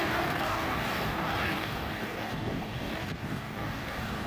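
Single-engine aerobatic propeller plane flying overhead in a climbing display manoeuvre, its engine note loud and steady at first, then giving way to a rough rumble of wind on the microphone.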